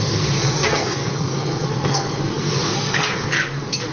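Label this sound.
ladle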